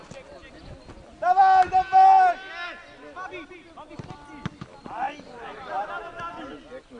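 Men shouting out over the play of a football match: a loud, drawn-out call about a second in, then several voices calling over one another near the end.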